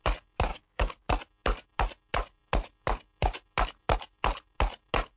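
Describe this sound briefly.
Horse's hooves trotting on concrete: a steady, even rhythm of sharp hoofbeats.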